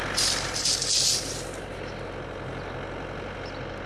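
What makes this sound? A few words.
motor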